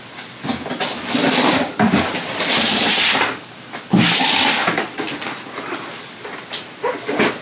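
Bubble wrap and a cardboard box rustling and crackling in several bursts as the helmet is handled and the box shoved aside, followed by a couple of light knocks as the plastic helmet is set down.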